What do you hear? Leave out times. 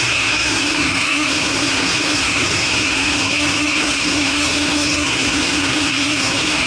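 Suzuki Katana motorcycle's inline-four engine running through a Super Combat aftermarket muffler while riding at a steady pace.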